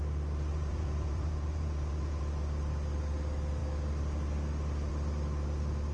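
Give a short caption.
Steady drone of a Cessna 172M's four-cylinder Lycoming O-320 engine and propeller at constant power, heard inside the cabin, with a deep hum and an even rushing noise of air over the airframe.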